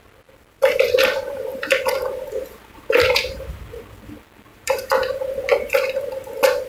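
Plastic balls rolling and rattling round the tracks of a three-tier plastic cat ball-track toy as a cat bats them, in three bursts, each starting with a sharp click.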